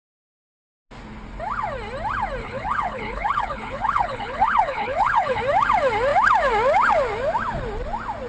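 Emergency-vehicle siren in a fast up-and-down yelp, about two sweeps a second, cutting in abruptly about half a second in, over a low engine and road rumble. It eases slightly near the end.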